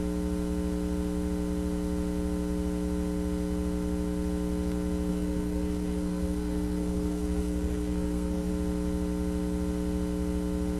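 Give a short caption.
Steady electrical mains hum, a low buzz of several fixed tones that never changes, over faint hiss.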